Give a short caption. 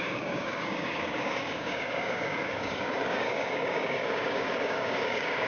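Gas roofing torch burning steadily while it heats torch-on bitumen roofing felt, a continuous rushing flame noise that wavers slowly.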